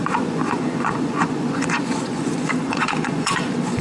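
A Phillips screwdriver turning screws out of an RC truck's plastic chassis: faint, irregular small clicks and ticks, with a couple of sharper ones about three and a half seconds in.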